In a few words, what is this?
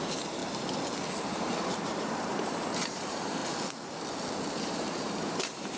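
frying bacon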